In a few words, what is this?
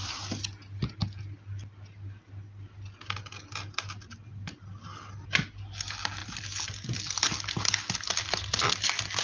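packaging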